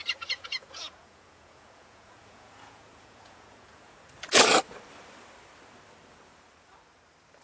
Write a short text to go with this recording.
Sea lions close to the fish sellers at Caleta Portales. Recorded by a MS Schoeps CCM41+CCM8